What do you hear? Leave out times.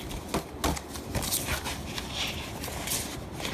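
A black plastic sheet crinkling and rustling as it is handled and folded.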